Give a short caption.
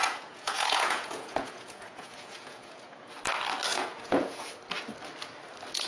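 Packing tape on a cardboard box being slit with small scissors and pulled away, with tearing, scraping and handling of the cardboard flaps. Irregular sharp clicks and knocks.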